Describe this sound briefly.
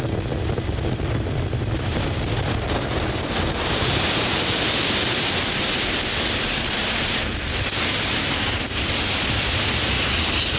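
Falcon Heavy's 27 Merlin 1D engines heard from the ground during ascent.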